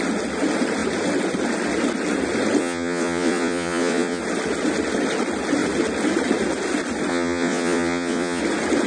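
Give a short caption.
Shallow river rushing steadily over rocks and stones.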